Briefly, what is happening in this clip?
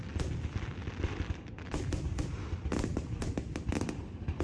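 Aerial fireworks display.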